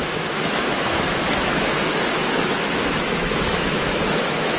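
Flooded upland stream in spate, fast white water rushing over its rocky bed in a steady, unbroken noise.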